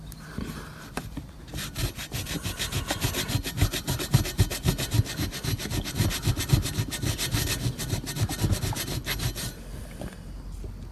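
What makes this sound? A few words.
rag rubbing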